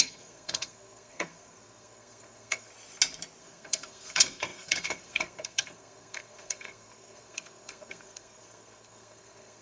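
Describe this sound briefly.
Large steel C-clamp used as a bearing press, its screw wound by hand to drive a needle bearing into a motorcycle linkage rocker.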